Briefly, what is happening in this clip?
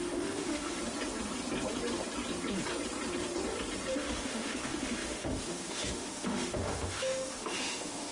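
Kitchen tap running into the sink while a cutting board is rinsed under it.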